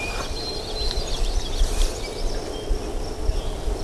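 Outdoor field ambience: a steady high insect drone, a few short high bird chirps in the first couple of seconds, and low wind rumble on the microphone.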